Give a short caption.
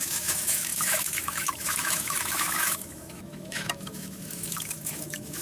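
Dry, gritty brown dirt crumbled by hand and dipped into a basin of foaming water, grains and lumps pouring into the water in loud bouts with short pauses between them.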